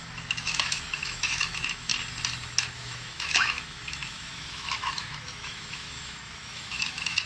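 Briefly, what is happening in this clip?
Metal bolts gripped in pliers clicking and clinking against each other and the plastic cup as they are worked about in a cup of liquid stripping solution.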